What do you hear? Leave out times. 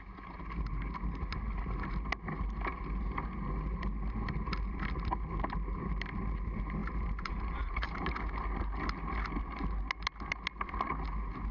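Fat bike rolling over packed snow, heard on a bike-mounted camera's microphone as a steady low rumble of wind and tire noise.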